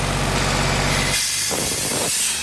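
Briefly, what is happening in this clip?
Doosan 7/20 diesel air compressor running steadily.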